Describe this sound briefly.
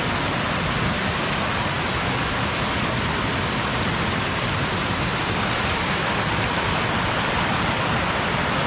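Mountain creek rushing and splashing over rocks: a steady, even rush of water.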